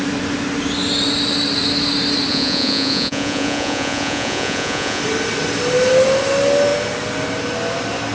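A train running with a high-pitched wheel squeal that cuts off about three seconds in. Then a Trenitalia Pop electric multiple unit moves along the platform, its traction motors whining and rising in pitch as it picks up speed.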